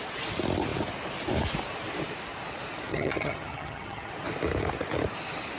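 Morakniv carbon-steel knife shaving seasoned pear wood as a fork is whittled: a few short, irregular cutting strokes, the loudest about three seconds in.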